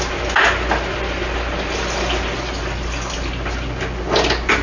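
Water being added to a pot of boiling chickpeas, dripping and splashing against a steady watery hiss, with a sharp splash about half a second in and a couple of smaller ones near the end.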